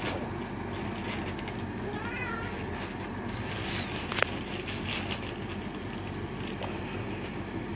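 Newborn British shorthair kitten mewing in thin, wavering cries, calling to be let in to nurse, over a steady low hum. A single sharp click comes about four seconds in.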